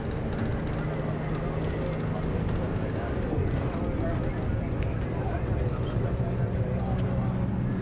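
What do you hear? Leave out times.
Steady engine and road noise heard from inside a moving tour bus, with indistinct voices in the cabin.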